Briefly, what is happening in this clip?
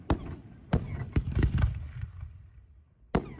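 Aerial fireworks shells bursting in rapid volleys of sharp bangs, with short lulls between salvos.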